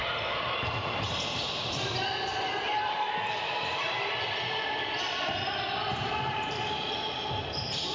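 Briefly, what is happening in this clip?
Live basketball game sounds in a large sports hall: a basketball bouncing on the court amid players' and spectators' voices, echoing in the hall.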